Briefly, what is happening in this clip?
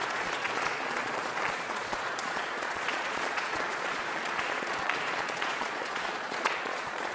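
Audience applauding with dense, steady clapping.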